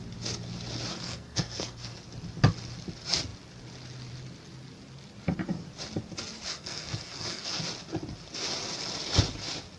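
Thin plastic bag crinkling and rustling in the hands, in uneven bursts, with a few sharp clicks about two and a half and three and a half seconds in and again near the end.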